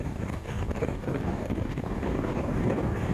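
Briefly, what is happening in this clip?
Wind rushing over a moving microphone, mixed with the engine and tyre noise of a Ford SUV driving a few metres ahead.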